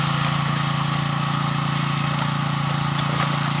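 A small engine running steadily at a constant speed, a low, even hum with no change in pitch.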